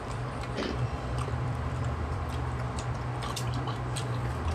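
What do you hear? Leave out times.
Electric stand fan running with a steady low hum, with scattered small clicks and soft chewing as mango slices are picked up and eaten.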